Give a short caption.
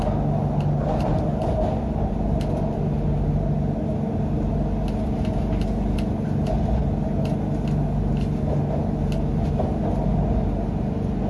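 Interior running noise of an MTR Q-Train metro car in the tunnel: a steady rumble from wheels and running gear with a constant low hum and a scatter of faint clicks.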